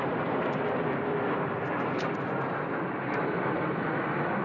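Formation of swept-wing military jets passing overhead: loud, steady jet engine noise.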